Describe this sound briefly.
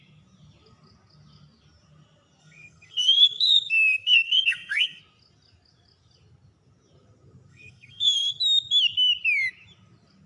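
Oriental magpie-robin singing.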